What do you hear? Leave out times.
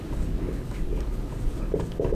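Marker pen writing on a whiteboard: faint scratchy strokes and small taps as letters are written.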